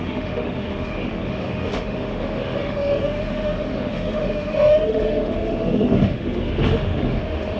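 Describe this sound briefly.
SkyTrain car running along the elevated guideway, heard from on board: a steady whine from its linear induction motor over the constant rumble of the wheels.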